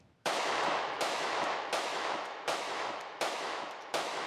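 Six 9mm shots from a Sig P365 XMacro pistol with a ported slide, fired at a steady pace about three-quarters of a second apart beginning about half a second in, each followed by a long ringing echo.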